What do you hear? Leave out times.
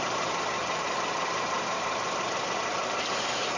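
A steady engine hum like an idling motor, with a constant faint whine.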